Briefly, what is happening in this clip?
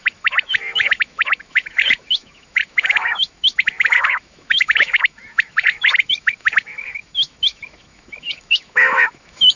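Common quail calling: a long run of short, sharp calls in quick succession, broken by brief pauses.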